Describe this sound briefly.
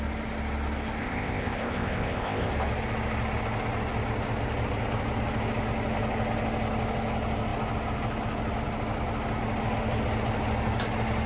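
Heavy machinery running steadily.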